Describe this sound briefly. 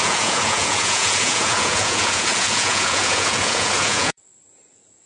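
Spring water pouring from a rock ledge and splashing onto stones below, a loud steady rush.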